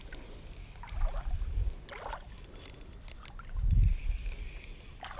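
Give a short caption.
Shallow water sloshing and lapping in irregular bursts as a spinning reel is wound in to retrieve a lure.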